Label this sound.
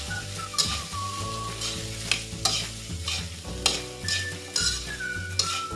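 wok stir-frying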